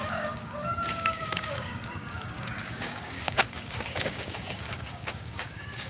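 A rooster crows once, a drawn-out call lasting the first two seconds or so. Sharp crackles and snaps of dry leaves and twigs come through it, the loudest about one and a half and three and a half seconds in.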